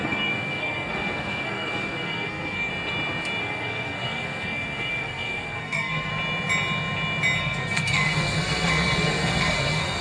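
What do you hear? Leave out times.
EMD diesel switcher locomotive running and moving with a train.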